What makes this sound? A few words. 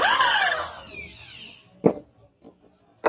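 electric drill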